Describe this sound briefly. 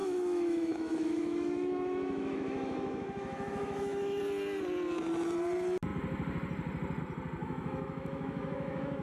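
J-GP2 racing motorcycle engines at high revs through a long corner, more than one bike at once. The engine notes sink and climb again and cross each other, with sudden steps in pitch.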